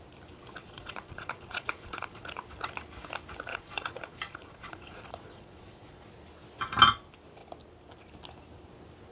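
A dog eating from a stainless-steel tray: a quick, irregular run of wet licking and chewing clicks for about four seconds. A single louder knock comes about six and a half seconds in.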